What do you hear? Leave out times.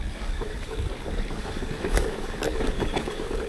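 Orbea Rallon mountain bike riding over a rough dirt trail: continuous tyre and drivetrain noise with frequent knocks and rattles from the bike over bumps.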